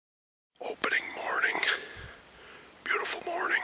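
A man whispering two short phrases, the first starting about a second in and the second near the end.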